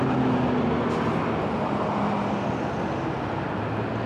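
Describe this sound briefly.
Aircraft engines running, a loud, steady rush with brief low drones.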